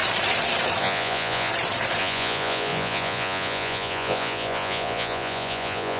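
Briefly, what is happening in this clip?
Battered chicken pieces deep-frying in hot oil in a pan.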